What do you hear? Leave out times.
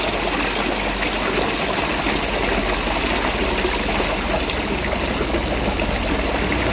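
Steady rush of running water.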